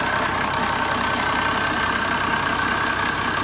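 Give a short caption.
Perkins M185C six-cylinder turbo marine diesel idling steadily.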